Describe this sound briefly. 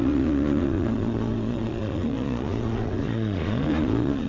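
Single-cylinder two-stroke engine of a KTM 300 SX motocross bike being ridden, its pitch rising and falling again and again as the throttle is opened and closed.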